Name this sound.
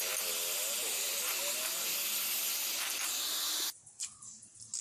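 heat gun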